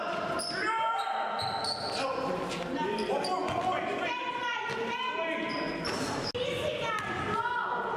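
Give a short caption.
Live sound of an indoor basketball game: a basketball bouncing on the gym floor among players' voices, echoing in a large hall.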